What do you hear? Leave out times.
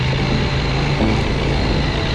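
KTM 790 Adventure's parallel-twin engine running at fairly even revs while riding a dirt forest trail, its low note steady with small dips, over constant tyre and wind noise.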